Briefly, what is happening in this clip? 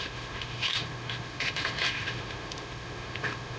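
Thin plastic wrap crinkling and crackling as it is peeled off a new laptop power adapter, with a few sharp clicks and knocks from handling the adapter.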